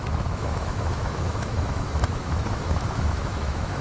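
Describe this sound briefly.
Steady rumble of a model train running along its track, picked up by a camera riding on the train, with a few faint clicks.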